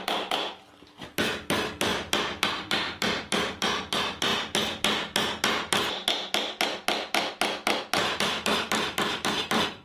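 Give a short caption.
Hammer blows on a small sheet-metal blank clamped over an MDF former, folding it over the edge into a bracket.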